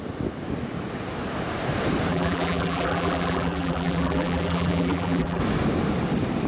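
Ocean surf washing onto a sandy beach, growing louder about two and a half seconds in as a wave breaks, with wind buffeting the microphone.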